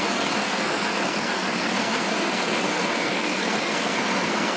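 A vehicle engine idling steadily under a constant hiss.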